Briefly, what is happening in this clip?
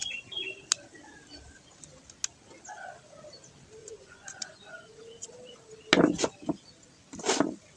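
Small clicks and scrapes of a screwdriver working the screw terminals of a relay module.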